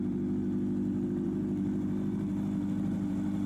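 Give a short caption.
Kawasaki Ninja H2's supercharged inline-four idling steadily through a Vandemon aftermarket exhaust, really loud.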